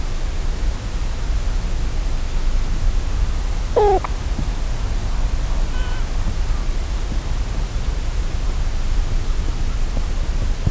Marloes and St. Brides, UK - european storm petrel ...
Skokholm Island Bird Observatory ... storm petrels ... quiet calls and purrings ... lots of space between the calls ... open lavaliers clipped to sandwich box on top of a bag ... clear calm evening ...
Haverfordwest, UK, 16 May 2016